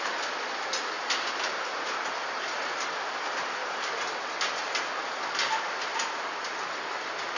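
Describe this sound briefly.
Large decorative toy train running along its elevated track: a steady rumble with scattered clicks of the wheels.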